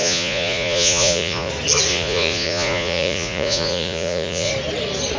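Aviary birds calling: low, soft, cooing calls repeating one after another, with high chirps and twitters scattered over them.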